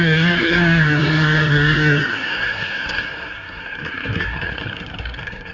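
Two-stroke dirt bike engine revved hard: it climbs sharply to high revs, holds there for about two seconds, then the revs fall away.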